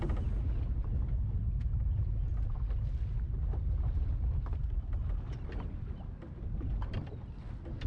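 Wind buffeting the microphone over the wash of choppy sea around a small boat, with scattered light clicks and knocks.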